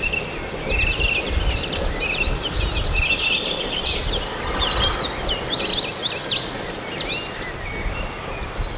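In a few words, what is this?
knife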